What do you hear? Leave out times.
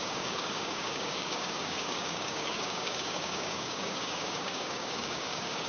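Steady rain, an even hiss of falling rain that holds at one level throughout.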